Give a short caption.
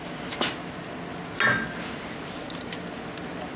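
A few sharp clicks and knocks as the hydraulic press's round pressing plate is handled by hand.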